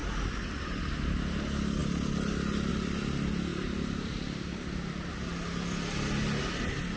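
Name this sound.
road traffic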